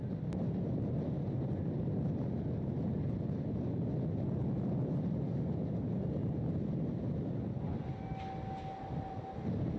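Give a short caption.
Hurricane Katrina's winds blowing hard across the microphone in a loud, unbroken roar of gusts.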